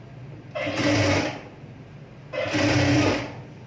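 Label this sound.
sewing machine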